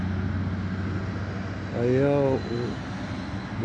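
Steady low engine drone of street traffic, even and unchanging. A man's voice comes in briefly about two seconds in.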